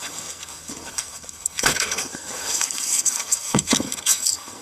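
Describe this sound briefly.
Irregular clicks, knocks and rustling from hands and a spark plug wire remover working a plug wire boot loose on the engine, with a few sharper knocks standing out, over a steady hiss.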